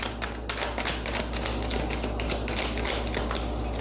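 A deck of tarot cards being shuffled by hand: a quiet, continuous run of small irregular card flicks and clicks.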